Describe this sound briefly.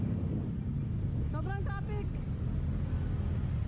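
Riding a bicycle through city traffic.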